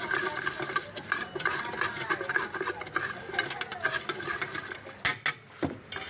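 Steel spoon rattling and scraping against the inside of a tall steel tin as puffed rice for jhal muri is stirred and tossed: quick, dense clicks over a ringing from the tin. A few sharper knocks come near the end.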